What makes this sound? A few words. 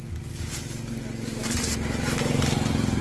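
engine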